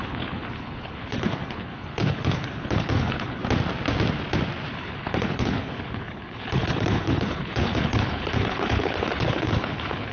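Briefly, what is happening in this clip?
Fireworks display: aerial shells bursting in rapid, overlapping bangs and crackles.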